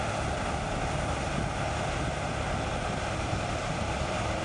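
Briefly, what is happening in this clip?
Claas Lexion 450 combine harvester working through standing wheat: a steady drone of its diesel engine and threshing machinery running under load, with a constant hum.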